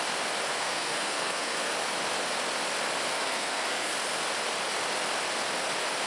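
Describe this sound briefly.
Swollen floodwater rushing and churning through a washed-out breach in a dirt road embankment: a loud, steady rush of white water.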